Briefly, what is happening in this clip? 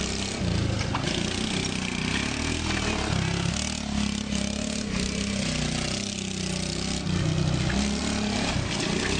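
110cc mini quad engine revving up and down as the quad is driven hard in drifting circles on concrete.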